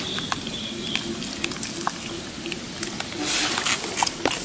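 Light scattered taps and scuffs of a baby macaque moving over concrete and dry leaves, with a short rustle about three and a half seconds in, over a faint steady low hum.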